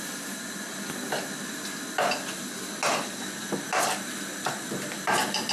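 Wooden spatula knocking against a non-stick frying pan while stirring zucchini noodles in tomato sauce. The knocks come about once a second, then as a quicker run near the end.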